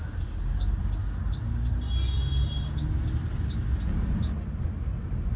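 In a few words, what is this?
vehicle horn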